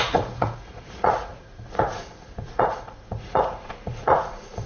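Chef's knife chopping cheese into small cubes on a wooden cutting board: a sharp knock of the blade on the board about every three-quarters of a second.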